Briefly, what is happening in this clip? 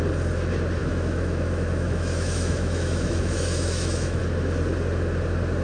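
High-pressure water jet from a pressure-washer lance spraying and splashing inside a vacuum truck's steel tank, over a steady low engine drone.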